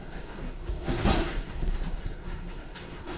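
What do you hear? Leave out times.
Boxing gloves landing punches on gloves and headgear during sparring.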